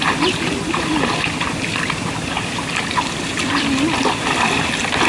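Light splashing and trickling of shallow muddy water as people wade and grope through it by hand, with many small sharp splashes.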